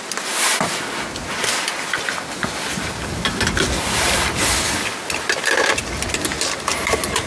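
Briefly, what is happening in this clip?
Hands handling camera gear in a padded camera bag: clicks and small rattles as a battery holder and a Sony α900 camera body are handled and fitted, with rustling of the bag.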